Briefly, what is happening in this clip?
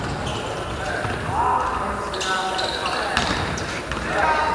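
Live basketball game sound in a sports hall: the ball bouncing on the court amid players' shouts and calls.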